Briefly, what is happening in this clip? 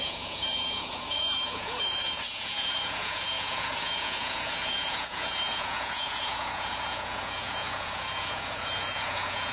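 A heavy truck's reversing beeper sounding a steady run of short, evenly repeated high beeps over the low, steady running of its engine as the B-double backs up.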